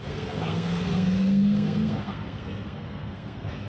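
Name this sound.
vehicle engine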